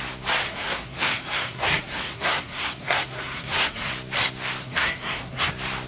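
Rhythmic rubbing noise, about three strokes a second, over a steady low drone.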